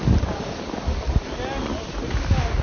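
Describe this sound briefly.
Wind rumbling on the microphone over the hiss of skis sliding on packed snow, with faint voices in the background.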